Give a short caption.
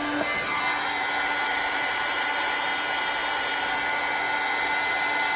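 Craft heat gun running steadily, blowing hot air onto wet watercolour paper, a steady rushing noise with a thin motor whine.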